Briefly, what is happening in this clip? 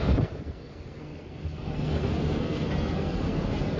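Steady mechanical drone of airport machinery in a jet bridge, with a low held hum.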